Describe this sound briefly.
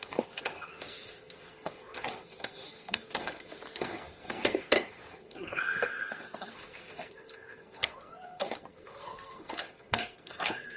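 Scattered light clicks, taps and soft rustling as kittens are handled on fabric bedding, over a faint steady hum.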